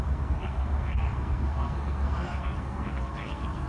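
Wind rumbling on the phone's microphone, with faint indistinct distant voices and scattered short high calls.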